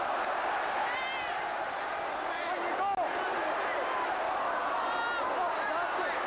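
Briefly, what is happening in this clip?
Football stadium crowd: the din of thousands of fans' voices, heard from the stand through a camcorder microphone, with single shouts rising above it now and then.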